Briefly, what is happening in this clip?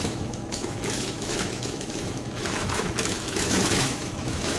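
Clear plastic packaging bag crinkling and rustling in uneven bursts as a boxed network appliance is slid out of it and the bag is pushed back into the box.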